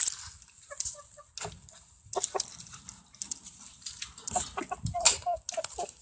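Chickens clucking close by while a chain-link gate is unfastened, with scattered metallic clinks and rattles from the fence wire. A rustling noise comes in near the end.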